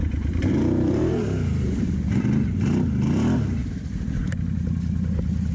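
Can-Am Renegade X mr 1000R ATV's V-twin engine revving hard in quick bursts. Its pitch rises and falls several times, drops briefly around three and a half seconds in, then climbs again. A sharp knock comes about four and a half seconds in.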